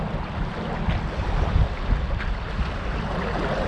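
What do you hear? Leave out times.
Small waves washing onto the shore, with wind on the microphone.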